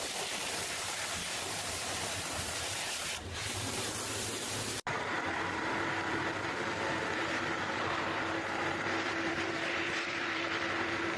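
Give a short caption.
Pressure-washer jet blasting caked mud off a tank's road wheels and tracks: a loud, steady hiss of spray on steel.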